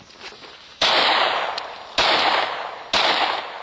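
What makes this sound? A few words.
handgun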